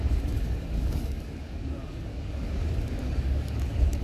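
Steady low rumble of a car driving along a road: road and engine noise heard from inside the vehicle.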